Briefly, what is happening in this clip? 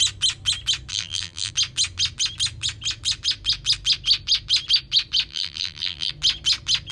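Nestling baby sparrows begging.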